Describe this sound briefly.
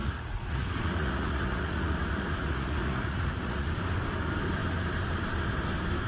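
Wind rushing over an action camera's microphone during a fast snowboard descent, mixed with the board scraping over groomed snow.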